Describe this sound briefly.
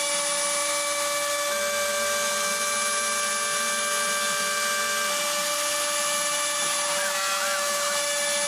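Dremel rotary tool on a CNC machine, running with a steady whine while cutting.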